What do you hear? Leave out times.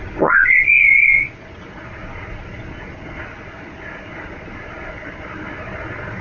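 Icom IC-7851 receiver audio in upper sideband on the 20-metre band while the dial is tuned: band hiss with squealing whistles that glide in pitch as off-tune sideband voices are swept past.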